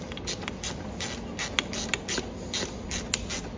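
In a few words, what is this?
ratchet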